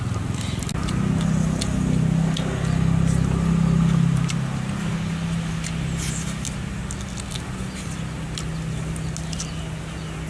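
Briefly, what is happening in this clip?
Scattered clicks and smacks of cooked quail being handled and eaten by hand.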